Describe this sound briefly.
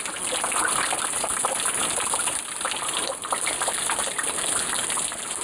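Running water splashing steadily over rock, a continuous gushing hiss with no pauses.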